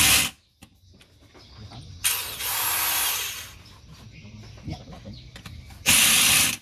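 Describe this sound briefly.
Hand work on parts of a 24-volt truck alternator: tools and metal parts clicking and knocking.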